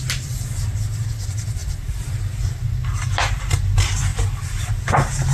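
A page of a hardcover picture book being turned by a gloved hand: faint paper rubbing and a few soft taps, the clearest about three seconds in and again near the end, over a low steady hum.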